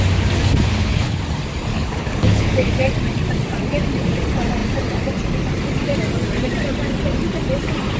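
Busy street ambience on a wet road: steady traffic noise with a vehicle engine rumbling low in the first second or so and again briefly a little later, a single sharp click about a second in, and faint voices of passers-by.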